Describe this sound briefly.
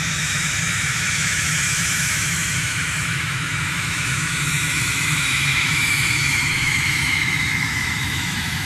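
Fixed-wing aircraft engine running steadily as the plane flies past.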